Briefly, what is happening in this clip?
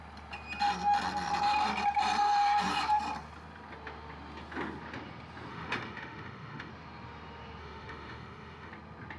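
Komatsu PC200 long-reach excavator working a pile of crushed stone: its diesel engine runs steadily under a hydraulic whine.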